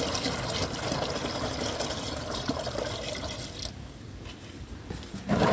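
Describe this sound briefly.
Water trickling and pouring, coming and going in uneven spells.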